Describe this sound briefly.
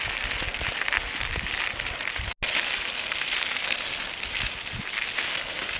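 Bicycle tyres rolling over a gravel forest track: a steady crackle of grit and small stones under the wheels.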